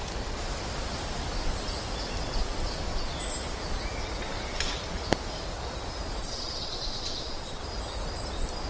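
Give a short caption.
Spring forest ambience with a steady low rumble and small birds singing and calling in short high phrases.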